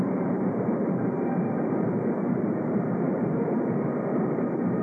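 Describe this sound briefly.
Marching band playing, brass and drums blurred into a dense, steady wash in a reverberant gymnasium. The sound is dull and muffled, with no high end, as on an old videotape.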